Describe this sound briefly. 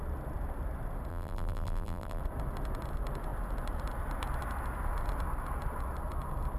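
Steady road and engine noise of a moving car, heard from inside the cabin, a low rumble with a hiss of tyres and air, with a few faint clicks scattered through.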